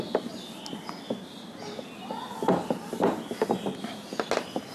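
Cloth being wiped over a whiteboard with faint scratchy rubbing, and several sharp knocks against the board, the loudest about two and a half seconds in and near the end.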